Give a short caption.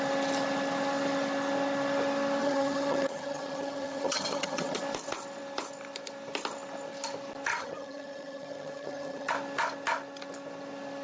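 Workbench handling sounds as wooden cabinet-door frame pieces are laid out, squared with a metal ruler and glued.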